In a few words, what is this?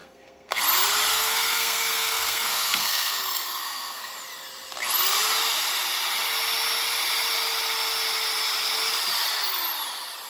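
electric drill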